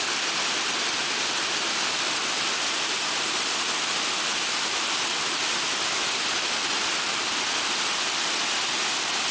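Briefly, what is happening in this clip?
Waterfall pouring over rock ledges: a loud, steady rush of falling water.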